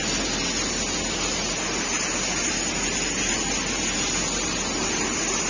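Tractor-driven paddy thresher running steadily at full speed, a loud, even mechanical noise with a constant high whine over it.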